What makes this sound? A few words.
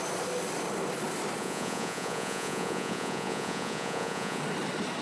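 train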